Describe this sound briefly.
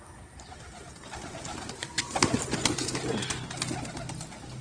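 A flock of domestic pigeons cooing and shuffling while feeding on the ground.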